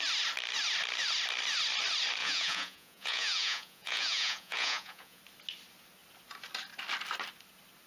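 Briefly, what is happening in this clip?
Corded electric drill with a driver bit driving deck screws into a pine board, running in a series of bursts with short stops between them.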